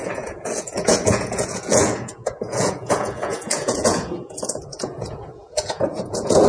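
Plastic packing tape being picked at and peeled off a cardboard box: irregular crackling, clicking and short tearing sounds, loudest about one and a half seconds in and near the end.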